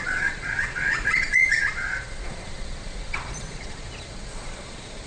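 Bird chirping, a fast run of short repeated notes that stops a little over one and a half seconds in, leaving only faint outdoor background.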